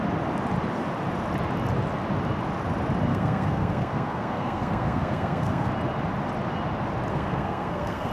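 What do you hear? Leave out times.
Wind buffeting an outdoor microphone over a steady low rumble of harbour and distant ship noise, with a faint high pip repeating evenly in the background.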